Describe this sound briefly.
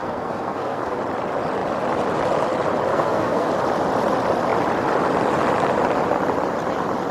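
A vehicle passing on a cobblestone street.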